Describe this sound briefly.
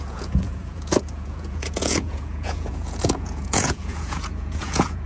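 Tent fabric of a camper van's pop-up roof being handled: irregular rustling and scraping.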